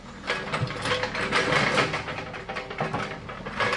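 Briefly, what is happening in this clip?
Bull HD76 backhoe loader's diesel engine running under load, with a steady hum, while the backhoe arm and bucket clank and scrape through loose dirt in irregular knocks.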